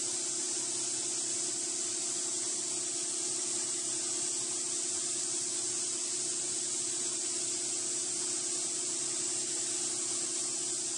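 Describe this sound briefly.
Compressed air hissing steadily from a gravity-feed automotive spray gun as clear coat is sprayed over a car hood, with a steady hum underneath from the paint booth's fans.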